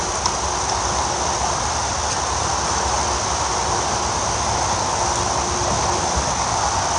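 Steady high-pitched insect chirring, with a low rumble underneath.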